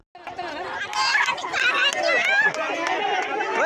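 A crowd of people talking and calling out over one another, starting a moment in, with a high voice rising and falling near the end.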